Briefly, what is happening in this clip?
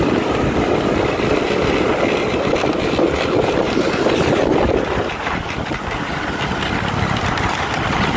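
Wind buffeting the microphone on a moving motorcycle, mixed with the motorcycle's steady engine and tyre noise.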